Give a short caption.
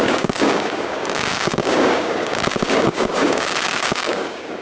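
Aerial fireworks bursting in rapid succession.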